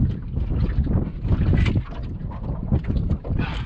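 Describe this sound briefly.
Wind buffeting the microphone in an open fishing boat, with repeated knocks and handling noise from rod, reel and gear while a hooked redfish is fought and brought aboard.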